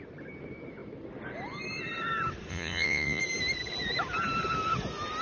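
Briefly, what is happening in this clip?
Distant, high-pitched whoops and squeals from tubers sliding down the hill.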